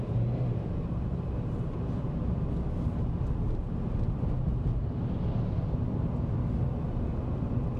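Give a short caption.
Vauxhall Agila heard from inside the cabin: the engine idles quietly while stopped.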